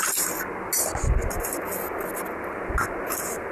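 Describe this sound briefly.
A spoon scraping and clinking against a steel bowl as turmeric paste is stirred, in a few faint, scattered strokes.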